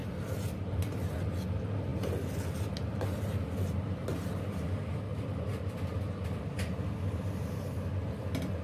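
Metal ladle stirring and clicking against an aluminium pot of simmering chickpea curry, a few sharp clicks scattered through, over a steady low hum from the lit stove burner.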